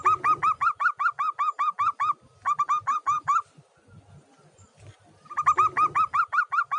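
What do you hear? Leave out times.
Zebra dove (perkutut) calling.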